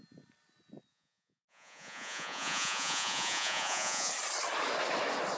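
Turbine of a SkyMaster Viper model jet, a P160SE, running at full power on the takeoff run: a loud, even rushing hiss that comes in abruptly about one and a half seconds in and swells over the next second. Faint voices are heard briefly before it.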